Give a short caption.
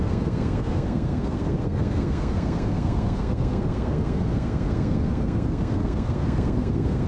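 Steady road and wind noise from a car driving, a low, even rush without any distinct events.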